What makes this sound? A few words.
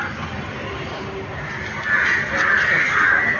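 crow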